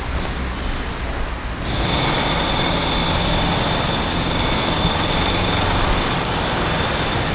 Milan, Borgogna Str, construction
morning walk around Milan, construction works, street ambience
Milan, Italy, 23 April 2010, 07:39